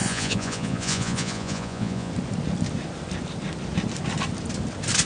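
Light knocks and clicks of food being handled at a wooden table over a steady low background rumble, with a short burst of paper rustling near the end.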